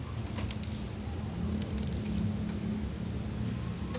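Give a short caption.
Young zebra dove fluttering its wings in a bamboo cage.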